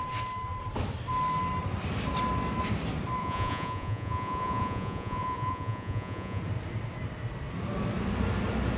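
Garbage truck's natural-gas engine running at the curb while its warning beeper sounds six steady beeps, about one a second, then stops. A sharp knock just over half a second in; the engine grows louder near the end.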